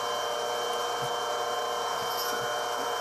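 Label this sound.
milling machine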